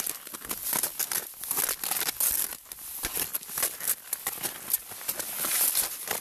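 Rustling and crackling of clothing rubbing against the camera's microphone, with many irregular sharp clicks.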